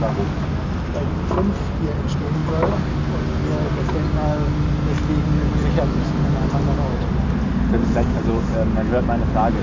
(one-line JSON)
{"title": "Berlin, Marx-Engels-Forum - Interview", "date": "2010-09-07 13:25:00", "description": "by chance, ive listened to an interview held with a person in charge", "latitude": "52.52", "longitude": "13.40", "altitude": "38", "timezone": "Europe/Berlin"}